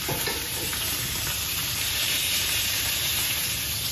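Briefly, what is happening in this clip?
Beef steaks sizzling loudly on a smoking-hot cast-iron ridged grill pan.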